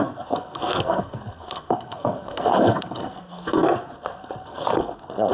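Cardboard shipping box being opened by hand: packing tape being slit and torn and the cardboard flaps crackling and rustling, in irregular scratchy bursts with a few sharp clicks.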